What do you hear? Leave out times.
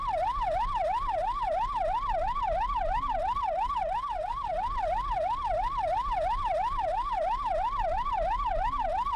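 Police car siren in fast yelp mode.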